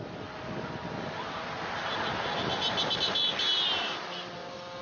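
A road vehicle drives past, its engine and tyre noise swelling over a few seconds and then fading, with a high whine near its loudest point. A sharp knock comes near the end.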